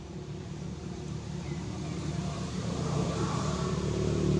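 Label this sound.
vehicle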